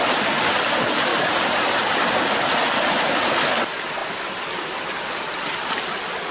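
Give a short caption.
Shallow rocky stream running over stones, a steady rush of water.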